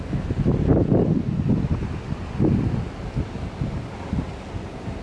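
Wind buffeting the microphone in uneven gusts, strongest about a second in, then settling into a steadier low rumble.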